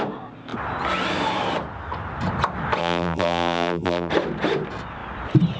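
Hand-held power drill driving screws into a wooden eave trim board, running in several short bursts with the motor's pitch rising and falling, and a few sharp clicks between runs.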